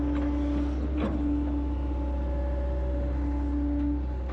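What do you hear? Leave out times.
Hitachi Zaxis 110 hydraulic excavator's diesel engine running under load, heard from the operator's cab, with a steady whining tone that comes and goes as the boom and bucket are worked.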